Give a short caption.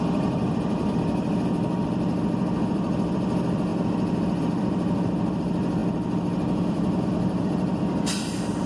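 Diesel locomotive idling close by with a steady low drone.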